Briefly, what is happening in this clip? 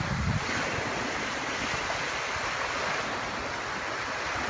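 Small waves breaking and washing up a sandy beach: a steady surf hiss.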